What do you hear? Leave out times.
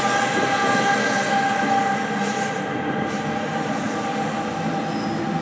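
NJ Transit Multilevel commuter coaches rolling by on wet rails, a steady rumble and hum with short wheel squeals.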